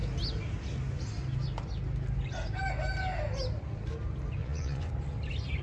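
A rooster crows once, a pitched call of about a second that drops at the end, about halfway through. Short high bird chirps come and go, over a steady low hum.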